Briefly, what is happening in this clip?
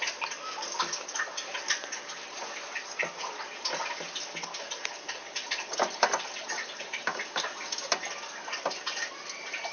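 Water in a red-eared slider's tank trickling and splashing.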